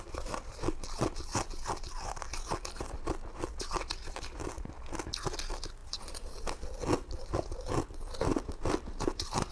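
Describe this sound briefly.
Close-miked crunching and chewing of freezer frost ice dusted with buckwheat: a dense, irregular stream of crisp crackly crunches as mouthfuls of frost are bitten and chewed.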